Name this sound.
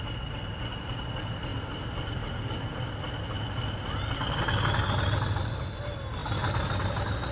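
diesel locomotive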